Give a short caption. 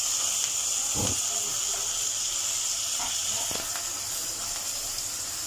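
Steak sizzling steadily as it sears in bubbling butter in a nonstick grill pan, with a few faint soft knocks.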